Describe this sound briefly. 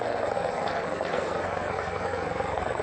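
A steady mechanical drone, like an engine or rotor running, with a low pulsing hum.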